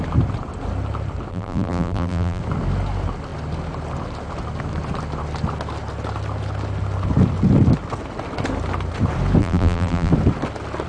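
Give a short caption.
A herd of horses walking past on an asphalt road, many hooves clopping unevenly.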